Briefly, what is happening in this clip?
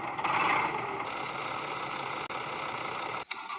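Motor vehicle engine sounds running, cut off and restarted abruptly several times between clips.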